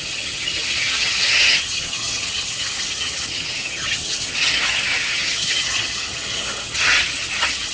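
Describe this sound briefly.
Water spraying from a garden hose nozzle onto plastic sheeting and a gutted wild boar carcass, hissing and splattering in repeated swells, louder and softer as the stream is moved over the meat.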